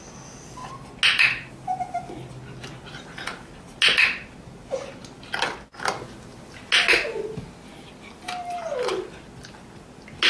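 A dog-training clicker snapping four times, about three seconds apart, each a sharp double click marking the moment the standard poodle offers the head movement being shaped. Between the clicks come short whines falling in pitch from the poodle.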